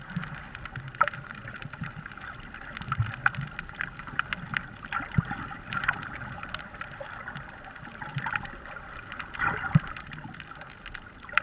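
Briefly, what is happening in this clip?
Underwater sound heard through a camera's waterproof housing: a muffled, steady wash of moving water with low churning, broken by many irregular sharp clicks and crackles.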